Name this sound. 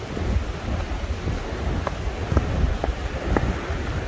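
footsteps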